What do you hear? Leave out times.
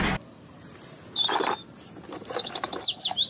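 A police siren wails in rising and falling sweeps.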